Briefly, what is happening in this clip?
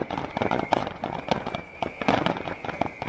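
Fireworks grand finale barrage: many shells bursting in quick, overlapping succession.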